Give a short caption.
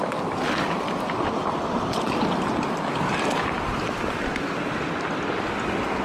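Shallow stream running over a pebble bed: a steady rush of flowing water.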